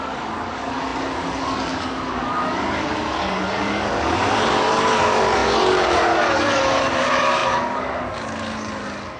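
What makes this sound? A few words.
car exhaust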